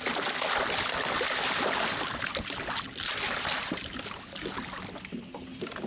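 A hooked striped bass thrashing and splashing at the surface beside the boat, in many quick sharp splashes over a steady rushing noise, loudest in the first three seconds and dying away toward the end.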